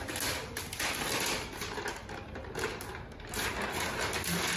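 Clear plastic wrapping crinkling and crackling in quick, irregular rustles as it is peeled and pulled off a new laptop.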